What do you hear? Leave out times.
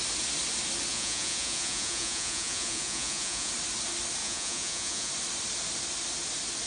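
Paddy rice drying and grain-handling machinery running: a steady, even rush of noise with a low steady hum beneath it.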